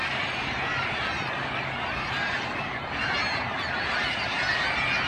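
A large flock of gulls and other waterbirds calling all at once: a dense, unbroken chatter of many overlapping calls.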